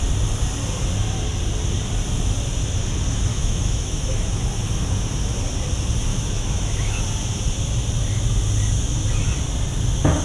Blanca, Murcia, Spain - crickets and village sounds
crickets from the rocks nearby, village sounds and wind. recorded with olympus ls-14